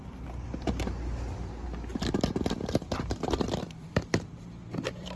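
Hollow plastic ball-pit balls rattling and clacking against each other as a hand digs a plastic surprise egg out of them, loudest about two to four seconds in, followed by a few sharp clicks of hard plastic being handled.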